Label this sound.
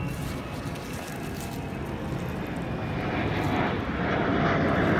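engine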